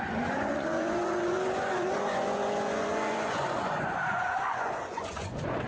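Drift car sliding sideways, heard from inside the cabin: the engine's revs drop at the start, climb steadily for about three seconds, dip near three and a half seconds in and rise again, over the rush and squeal of tyres spinning and sliding.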